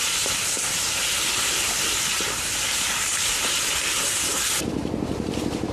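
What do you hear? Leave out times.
Hot oil sizzling and frying in a karahi over a wood fire, a steady hiss.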